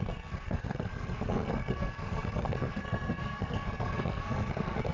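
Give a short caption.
VIA Rail P42 diesel locomotive and its train approaching, a low rumble that grows louder, over several steady high tones.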